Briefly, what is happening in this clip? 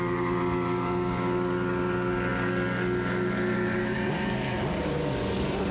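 Motor vehicle engine running under way. Its note slides slowly downward.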